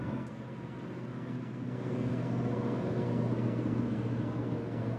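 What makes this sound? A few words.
engine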